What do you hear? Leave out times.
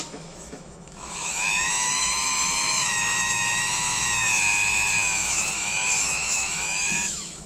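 Small handheld rotary tool spinning a wire brush wheel to clean a tiny lighter part.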